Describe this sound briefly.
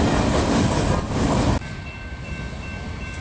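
BNSF freight cars rumbling and clattering past on the rails, loud and steady.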